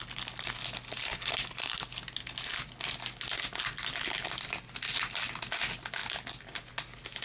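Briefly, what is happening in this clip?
Foil wrapper of a Pokémon trading card booster pack crinkling and tearing as it is pulled open by hand: irregular crackles.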